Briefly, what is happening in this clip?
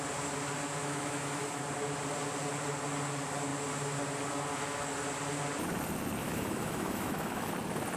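MH-60S Sea Hawk helicopter's rotors and twin turboshaft engines, loud and steady, with rushing wind noise.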